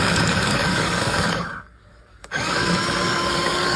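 Cordless USB-rechargeable mini electric food chopper running in two bursts with a short pause between, its blades chopping red onion. The second burst carries a steady whine from the motor.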